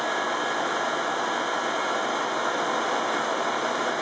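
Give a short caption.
An 1878 Goddard & Massey compound rotative beam engine being turned over without steam, by the machinery that drives it. It makes a loud, steady whirring hiss that does not vary.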